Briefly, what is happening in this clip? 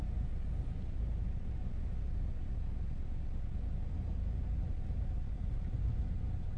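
Steady loud low rumble of road and engine noise heard from inside the cabin of a moving vehicle on a wet highway.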